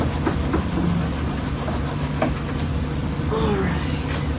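Hand scrubbing a wooden cabinet top with a paper towel, a steady rubbing as grime is worked off the finish. A sharp click near the end.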